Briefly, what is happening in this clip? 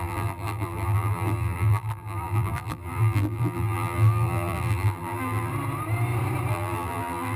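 Rally car engine heard from inside the cabin, running hard on a dirt stage, its pitch rising and falling through gear changes.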